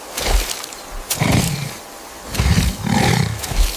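Deep animal calls, repeated several times, each lasting under a second.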